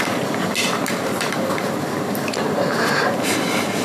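A few light clicks and taps of tableware, a steel spoon and plates against glass bowls of dal, over a steady background hiss; the sharpest tap comes about three-quarters of a second in.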